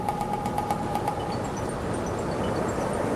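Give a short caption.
Steady rushing noise of ocean surf washing onto a beach.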